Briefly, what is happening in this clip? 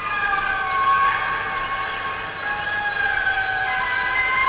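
Indri lemurs singing: several long, held wailing notes that overlap and slide in pitch.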